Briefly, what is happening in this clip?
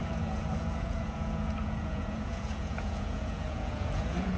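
A heavy diesel engine running steadily.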